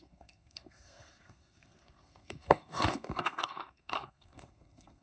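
Pomeranian puppy chewing on a rawhide chew: irregular crunching and gnawing clicks, with the loudest cluster about halfway through.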